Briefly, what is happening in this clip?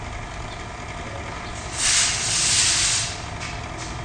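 Nespresso Aeroccino milk frother running with a steady low hum as it heats and froths cream, not yet finished.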